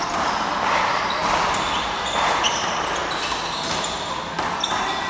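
Handball rally in a reverberant indoor court: a rubber handball slapping against the wall and floor, and sneakers squeaking sharply and often on the court surface as the players lunge.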